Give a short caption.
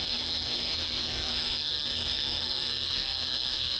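Hope Pro 5 single-speed rear hub freewheeling as the wheel spins: its 108-point-of-engagement pawls make a fast, high buzz.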